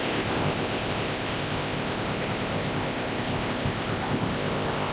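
Large drum fan running, a steady rush of air.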